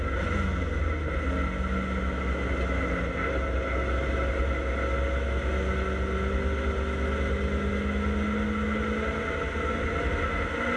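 Triumph Dolomite Sprint race car's 16-valve slant-four engine running hard at full throttle, heard from inside the stripped cabin. The engine note climbs slowly in pitch in the second half, with a constant low rumble of road and wind noise underneath.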